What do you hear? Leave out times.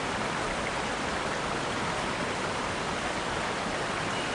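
A river running over a stony bed: a steady, even rush of flowing water.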